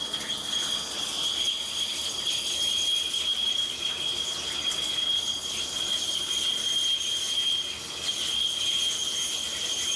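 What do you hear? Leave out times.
Indexable carbide-insert drill cutting into a spinning workpiece on a CNC lathe under coolant spray: loud, steady hiss with a high, held whine.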